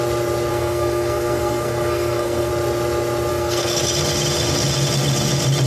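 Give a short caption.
Old belt-driven metal lathe running with a steady multi-tone hum.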